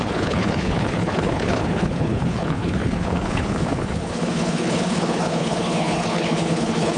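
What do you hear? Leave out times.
Drone's electric motors and propellers humming steadily under heavy wind noise on the microphone.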